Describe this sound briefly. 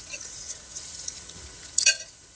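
Close-up eating sounds: chewing boiled chicken, with scattered sharp clinks of a metal spoon against a ceramic soup bowl and plate as soup is scooped, over a faint steady hum.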